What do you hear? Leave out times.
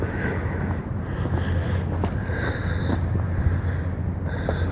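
A person walking on wet asphalt.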